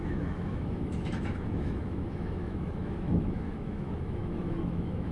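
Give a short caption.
Train running along the track, heard from the driver's cab: a steady low rumble.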